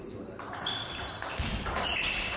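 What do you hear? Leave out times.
Table tennis ball clicking back and forth between rubber bats and the table in rallies.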